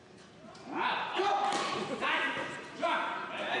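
Spectators shouting encouragement, repeated calls of "nice" that start about a second in, over thuds of a wushu performer's feet landing and stamping on the carpeted competition floor.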